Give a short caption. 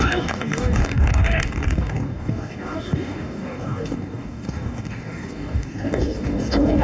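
A referee's whistle in a shinty match.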